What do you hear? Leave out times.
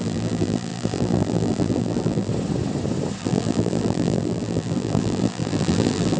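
Motorcycle riding along a street: the engine running steadily under a dense rush of wind noise on the microphone.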